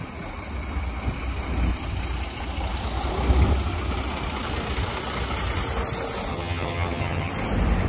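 Street traffic passing close by: a semi-truck's diesel engine pulling an empty container chassis trailer runs past with tyre noise among passing cars, loudest about three and a half seconds in.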